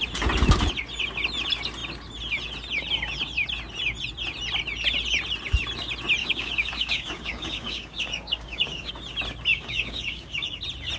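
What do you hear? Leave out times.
A flock of young chicks peeping continuously, many short, high-pitched cheeps overlapping.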